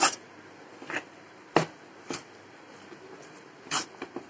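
A spoon knocking and scraping against a metal bowl while fruit salad is stirred, about seven sharp, irregular clinks.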